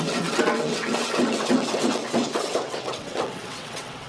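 Mixed voices of a gathered congregation with scattered knocks or claps. It dies down to a low murmur near the end.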